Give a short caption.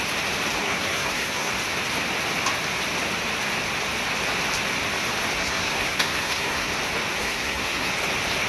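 Steady rain falling, an even hiss that does not let up.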